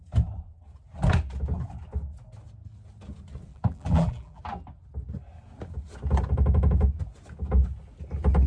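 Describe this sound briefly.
Knocks and thumps of a 30-gallon water heater tank being rocked and shifted in a tight cubby.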